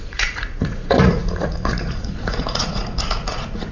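Light clicks and taps of a plastic antenna quick mount being loosened and handled, with one louder knock about a second in.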